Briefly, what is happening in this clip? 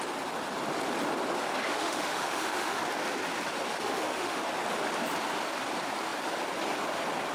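Harbour water washing and lapping, a steady rushing noise that swells and eases.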